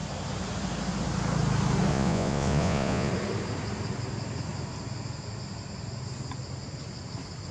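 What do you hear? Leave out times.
A motor vehicle passing on a nearby road.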